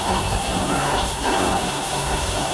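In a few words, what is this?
clicks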